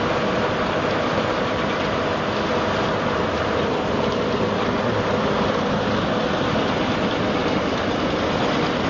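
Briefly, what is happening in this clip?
Heavy diesel construction machinery running steadily: a concrete mixer truck discharging concrete down its chute into a steel pile casing.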